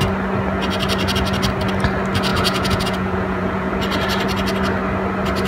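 A coin scraping the coating off a scratch-off lottery ticket, quietly, in several short runs of quick strokes.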